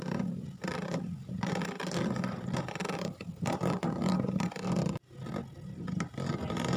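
A hand rubbing across the ribbed plastic lid of a large plastic canister, making the lid and drum sound with a low, rough, roar-like drone. It comes in repeated strokes with short breaks and is loudest around three and a half to four and a half seconds in.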